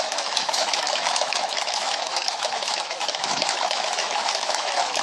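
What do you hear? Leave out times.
Hooves of a long line of ridden horses walking on a tarmac road: a dense, continuous clatter of many overlapping clip-clops.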